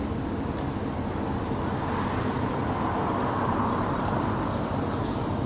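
City street ambience: a steady hum of traffic, with one vehicle passing that swells and fades in the middle.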